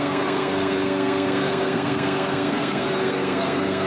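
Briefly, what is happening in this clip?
Walk-behind lawn mower's small engine running steadily as it is pushed across the grass, cutting.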